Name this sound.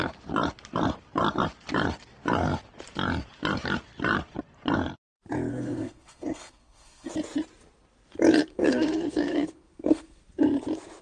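pig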